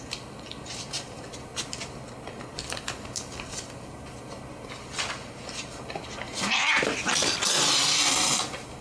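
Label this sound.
cat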